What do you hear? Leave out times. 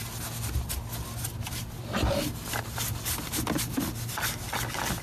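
Bristle brush scrubbing sand and dirt off the plastic housing of a canister vacuum cleaner in short, irregular strokes. A low steady hum runs underneath.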